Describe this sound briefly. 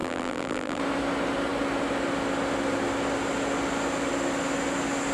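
Citizen A32 VII Swiss-type CNC lathe running a turning cycle: a steady machine hum under the cutting.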